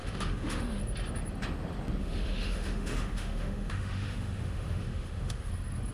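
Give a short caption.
Honda Fireblade's inline-four engine running at low road speed, with scattered sharp clicks and rattles.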